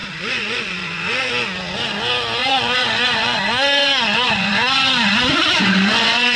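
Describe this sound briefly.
Traxxas Revo 3.3's small two-stroke nitro engine revving up and down as the truck splashes through a shallow stream.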